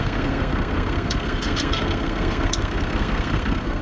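1984 Türk Fiat 480 tractor's three-cylinder diesel engine idling steadily, with a few light clicks over it in the middle.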